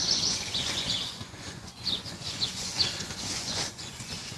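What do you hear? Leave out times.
Outdoor ambience with birds chirping in the background, coming and going in patches. Scattered soft clicks and rustles run through it.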